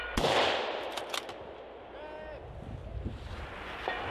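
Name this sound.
rifle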